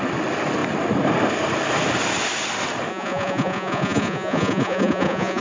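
Water pouring out of the exits of three enclosed speed slides into a splash pool: a steady splashing rush, loudest about one and a half to two and a half seconds in.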